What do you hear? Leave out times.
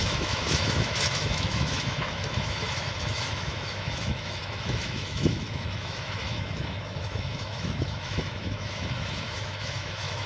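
Small tractor's engine running as it pulls a rotary tiller through the soil, growing fainter as it moves away.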